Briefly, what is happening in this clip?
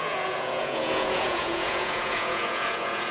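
Two drag-racing cars, a Chevrolet Camaro and a Dodge, idle at the starting line.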